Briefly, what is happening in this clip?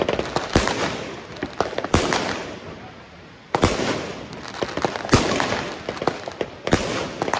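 A 25-shot salute cake of 0.6-inch tubes from Original firing shell after shell.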